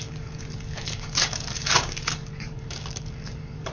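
Wrapper of a 2014-15 Panini Hoops basketball card pack being torn open and crinkled. It makes a run of crackles, with two louder rips about one and a half and two seconds in.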